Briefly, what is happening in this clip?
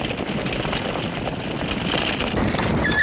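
Galloping hooves of a bolting two-horse team and the rattle of the buggy they pull.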